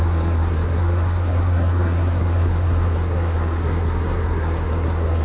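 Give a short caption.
2016 Ford Focus ST's turbocharged 2.0-litre four-cylinder heard at the exhaust tips, idling steadily.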